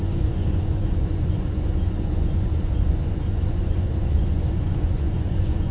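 Interior of an IRT355 diesel railcar rolling slowly along a station platform to a stop: a steady low rumble of the engine and running gear, with a faint steady hum.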